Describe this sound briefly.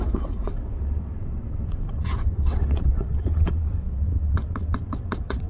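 A long spoon stirring and scraping inside a freeze-dried meal pouch as the meal rehydrates, with irregular clicks and crinkles of the pouch.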